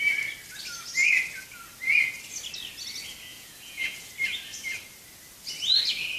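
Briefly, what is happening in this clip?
Woodland songbirds singing: short, varied, high-pitched phrases follow one another all through, over a faint steady hiss.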